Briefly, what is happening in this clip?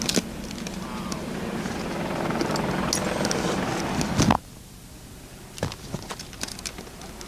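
Camcorder handling noise: a steady rumble of clothing and hands rubbing over the microphone.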